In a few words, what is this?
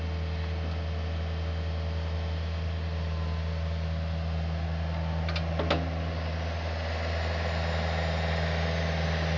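excavator engine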